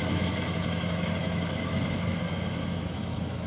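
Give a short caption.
A few knocks and clicks.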